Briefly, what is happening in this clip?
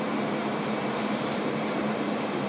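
Steady hum of room air conditioning with a constant low tone.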